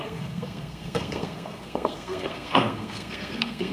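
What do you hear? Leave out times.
Shoe heels clicking and knocking on a wooden stage floor, with scattered small knocks and faint murmuring voices over a low room hum in a hall.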